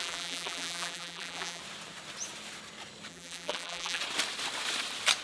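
Leaves rustling and crackling as they are handled and pulled, with scattered snaps and one sharp snap near the end.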